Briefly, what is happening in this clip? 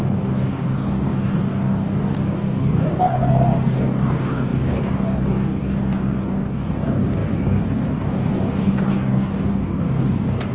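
Low, steady engine drone of a boat on the harbour water, with faint voices in the background.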